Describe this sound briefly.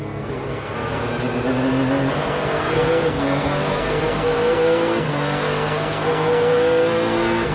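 Renault Sport RS.01 race car's Nissan GT-R twin-turbo V6 at full throttle, heard inside the cockpit, its pitch climbing through each gear and dropping sharply at every quick sequential upshift.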